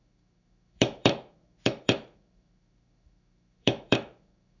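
A mallet striking a metal leather stamping tool held on a leather belt, tooling the leather. Three pairs of sharp taps, the two taps in each pair about a quarter second apart.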